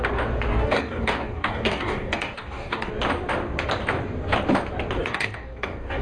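Air hockey puck clacking off the players' mallets and the table's rails in fast play: a quick, irregular run of sharp clicks and knocks, several a second.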